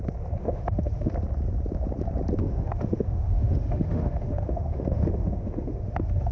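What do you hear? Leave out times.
Dishwasher spray arms jetting water over the dishes and onto the GoPro's housing during the wash cycle, heard from inside the tub: a steady, muffled rushing and spattering over a low rumble, with many small ticks of drops striking.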